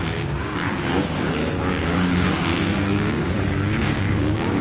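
Several 450cc four-stroke motocross bikes racing, their engines revving up and falling back in overlapping, shifting pitches.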